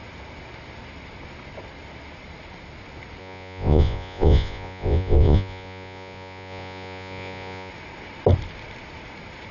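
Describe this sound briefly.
Dull knocks and bumps in a small boat over a steady hiss.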